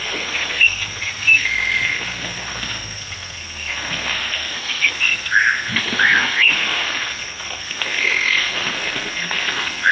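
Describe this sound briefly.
Small wild animals calling, frogs or birds.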